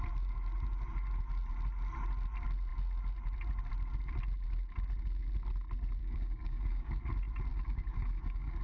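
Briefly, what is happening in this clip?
Steady low rumble of wind and road noise picked up by a GoPro on a moving mountain bike.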